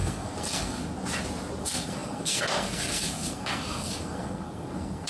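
A handful of faint, short scuffs and knocks, the loudest near the end: a person walking up to a whiteboard and handling a marker.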